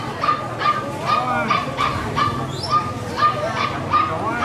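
An animal calling over and over in short, steady-pitched notes, about two a second, with faint voices underneath.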